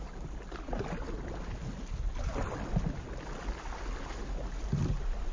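Water rushing over rocks in a small river rapid as a canoe paddles through it, with wind buffeting the microphone.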